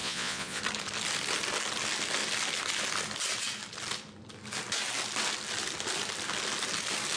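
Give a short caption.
Clear plastic wrapping on a cardboard snack box crinkling continuously as fingers squeeze and pull at it.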